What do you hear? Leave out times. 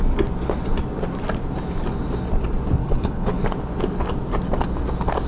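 A person chewing and biting bread close to a clip-on microphone, with many small scattered mouth clicks and smacks.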